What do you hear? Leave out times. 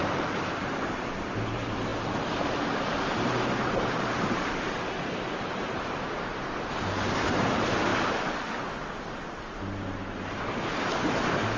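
Rain-and-wind ambience track.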